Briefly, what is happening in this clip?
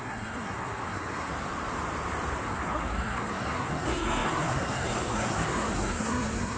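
Road traffic passing by, a steady rush of vehicles that swells and fades as they go past.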